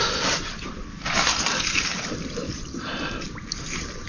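Water sloshing and dripping in a few irregular splashes.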